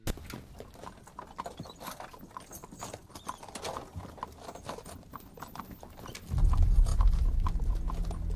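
Horses' hooves clip-clopping on a hard road, an irregular patter of many hoofbeats. About six and a half seconds in, a loud low rumble comes in underneath.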